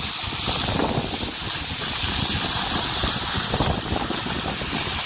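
Wind buffeting the phone's microphone: an uneven, gusting low rumble.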